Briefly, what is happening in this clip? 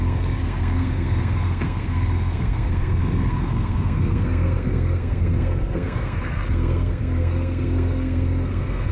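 JCB 3DX backhoe loader's diesel engine running steadily under working load, with scattered knocks and clanks as the backhoe bucket works the soil.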